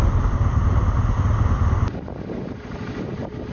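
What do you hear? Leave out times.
Adventure motorcycle engine running steadily as the bike rides a rough dirt track, heard from the bike's own onboard camera.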